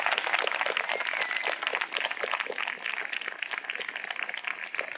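Audience applauding, many hands clapping densely and unevenly.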